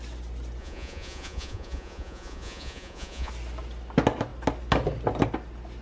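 Kitchen handling noise over a steady low hum: about four seconds in, a quick run of about eight sharp taps and knocks, as seasoning is shaken from a shaker and worked onto a raw turkey in a foil roasting pan.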